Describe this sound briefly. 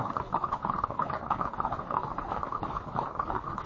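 Hooves of many loose horses walking on an asphalt road, a continuous clatter of overlapping clip-clops.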